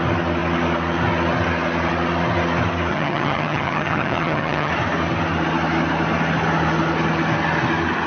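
Mahindra 585 DI XP Plus tractor's diesel engine running steadily as it pulls a loaded trailer, heard close up over a steady rush of road and wind noise.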